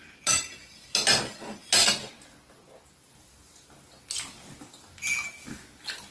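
Metal cutlery clinking against a ceramic plate: a few sharp clinks in the first half as the fork and knife are put down, the last the loudest, then a few fainter clicks.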